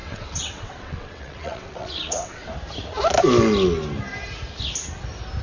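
Male giant tortoise's mating call: one groan, falling in pitch, a little over three seconds in. Birds chirp in the background.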